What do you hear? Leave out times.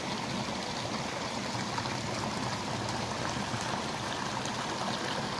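Water of a small stream flowing and trickling over rocks, a steady splashing that stays even throughout.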